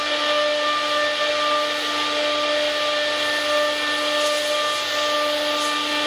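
CNC wood router spindle running at a constant speed, giving a steady multi-tone whine, over a continuous rushing hiss of air.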